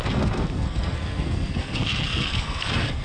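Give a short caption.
Wind buffeting an action camera's microphone on a moving mountain bike, over the rumble and rattle of tyres rolling on a dirt trail strewn with dry leaves.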